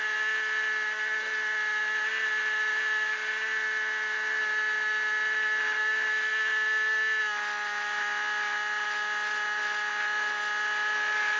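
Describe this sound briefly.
Electric motor and propeller of a Multiplex EasyStar RC plane, heard up close from the plane itself: a steady, loud buzzing whine with several tones. Its pitch shifts up or down a little several times.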